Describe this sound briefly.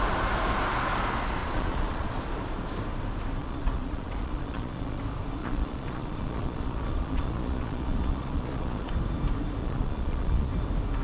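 Continuous low rumble of passing vehicles.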